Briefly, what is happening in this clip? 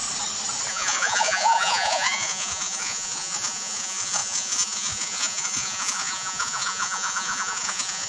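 Several birds calling and whistling over a steady, high, pulsing insect buzz.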